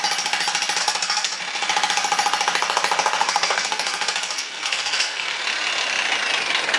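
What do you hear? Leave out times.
Two electric demolition hammers, a 15 kg Hilti TE 1500 and a 30 kg DeWalt breaker, running together with their chisel points hammering into concrete blocks.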